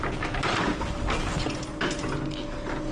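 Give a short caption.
Irregular clattering knocks and clicks over a faint steady hum.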